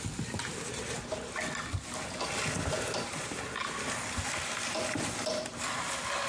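Guinea pigs munching hay: irregular dry crunching and crackling of the hay as they chew and root through it.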